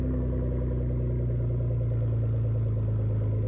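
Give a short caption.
2014 Ford Taurus SHO's twin-turbo 3.5 L EcoBoost V6 running through a newly installed homemade prototype exhaust. It idles steadily for most of the time.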